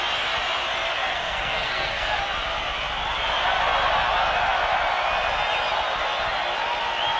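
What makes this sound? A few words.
crowd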